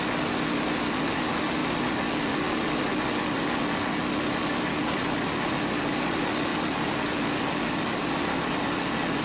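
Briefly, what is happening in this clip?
Pasquali SB30 two-wheel walking tractor's engine running steadily as the tractor drives along.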